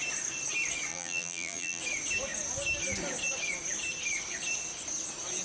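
Insects trilling in a steady high buzz, with a short falling chirp repeated about twice a second that stops near the end.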